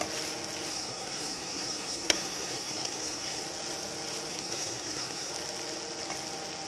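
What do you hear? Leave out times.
Steel spoon stirring a potato stir-fry in a nonstick frying pan, the food sizzling, with a few sharp clinks of the spoon against the pan over a steady hum.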